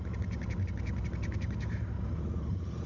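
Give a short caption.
Royal Enfield Continental GT 650's parallel-twin engine running steadily at low speed.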